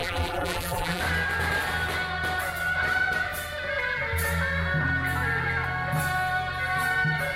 Sec., Xiyuan Rd., Wanhua Dist., Taipei City - Traditional temple festivals
Taipei City, Taiwan, 4 December